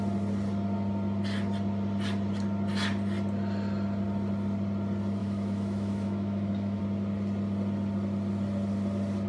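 A few soft swishes of a hairbrush drawn through long, thick hair, three close together near the start and one more near the end, over a steady low electrical hum.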